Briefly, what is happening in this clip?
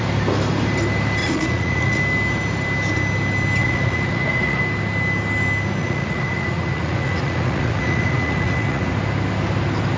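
Volvo EC210D tracked excavator's diesel engine running steadily.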